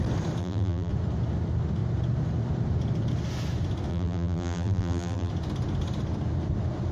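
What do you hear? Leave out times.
Cabin noise of a Gillig BRT hybrid-electric transit bus under way.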